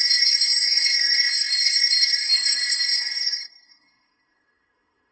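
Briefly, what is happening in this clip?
Altar bells rung at the elevation of the chalice.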